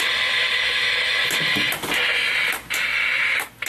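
Static hiss from the small speaker of a Snap Circuits FM radio while it is tuned between stations, cut off briefly several times as the scan button is pressed to seek a station.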